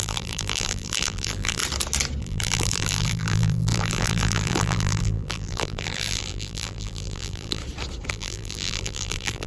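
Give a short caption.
Paper die cuts and their packaging rustling and crinkling as they are handled and sorted, with scattered small clicks and taps.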